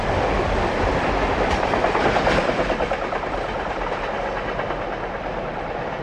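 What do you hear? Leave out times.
A JR Freight high-speed container train of Koki flatcars running past, a steady rumble with a rapid clatter of wheels over the rail joints.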